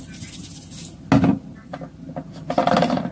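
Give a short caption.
Light clicks and taps of seasoning containers handled and shaken while raw steaks are salted and seasoned.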